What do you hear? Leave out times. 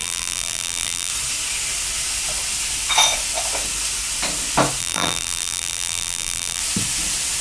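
Steady sizzling hiss of food frying in a pan.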